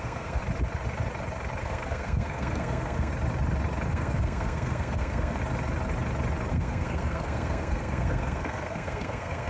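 A diesel 4x4's engine running steadily at low speed as it crawls over a rocky riverbed, heard from inside the cabin, with a few short knocks and thumps from the rough ground.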